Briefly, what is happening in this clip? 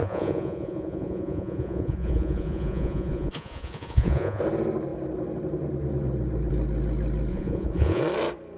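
2024 Ford Mustang GT's 5.0 L V8 through a Corsa Xtreme active cat-back exhaust with a double H-pipe.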